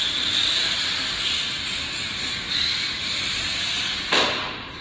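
Small electric RC rally car (Dromida 1/18) running, its motor and gears giving a high, hissy whine that shifts a little in pitch with the throttle. A sharp knock about four seconds in is the loudest sound.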